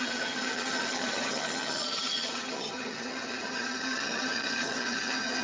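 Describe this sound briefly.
Bandsaw running and cutting wood.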